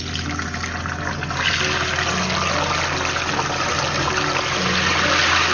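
Tofu cubes sizzling in hot oil in a frying pan as they are tipped in. The sizzle starts about a third of half a second in, grows louder about one and a half seconds in, then holds steady.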